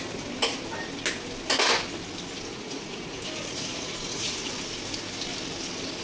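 A few light taps and then a sharper crack about one and a half seconds in, as eggs are knocked against the rim of a steel wok to break them. Under this is a steady low sizzle of vegetables frying in the wok.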